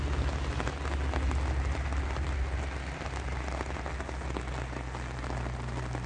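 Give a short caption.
Steady hiss like rain falling.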